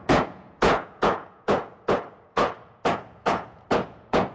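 A hammer driving nails into the wooden planks of a hand-built boat: about ten steady blows at roughly two a second, each with a short metallic ring.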